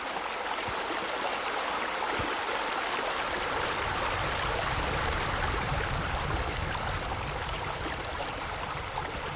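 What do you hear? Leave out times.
Steady rushing, splashing water from a pool's waterfall wall.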